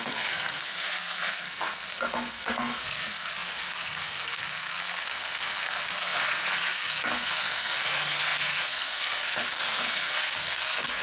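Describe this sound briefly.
Cow tongue stir-fry sizzling in a hot steel wok as it is tossed with a metal ladle. The ladle scrapes and knocks against the pan many times at irregular intervals over a steady sizzle.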